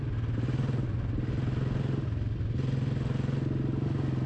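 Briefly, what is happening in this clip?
Single-cylinder Briggs & Stratton Animal four-stroke kart engine running hard at racing speed, heard from on board the caged kart, its note wavering slightly as the throttle comes off and back on through the turns.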